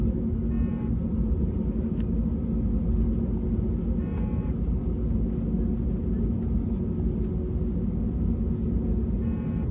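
Steady cabin noise inside an Airbus A320neo taxiing, a constant low rumble with a steady engine hum. The engines are at low taxi power. A few short, faint sounds that may be voices come through briefly three times.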